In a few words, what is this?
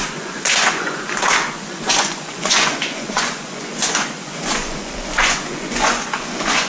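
footsteps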